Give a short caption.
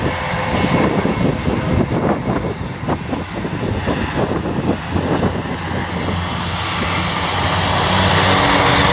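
Airbus A380's four jet engines heard from the ground during a flying-display pass.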